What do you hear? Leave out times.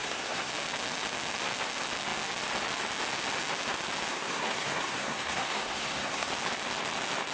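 Red Wire 'Cone of Crackling' cone fountain firework burning.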